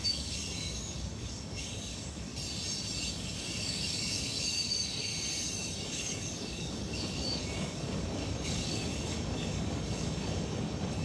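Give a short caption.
Manifest freight train's tank cars rolling past, steel wheels rumbling on the rails with a high-pitched wheel squeal that comes and goes.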